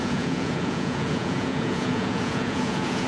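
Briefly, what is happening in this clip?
Regional train of coaches pushed by an electric locomotive rolling past along the platform, a steady rolling rumble of wheels on rail with a faint low hum under it.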